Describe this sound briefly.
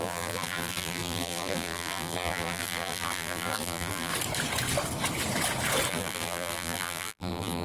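A collie-vizsla cross dog nosing about in a muddy puddle, its snout and paws splashing and sloshing the water in irregular bursts.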